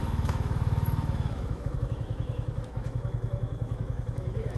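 Motorcycle engine idling with an even, low throb.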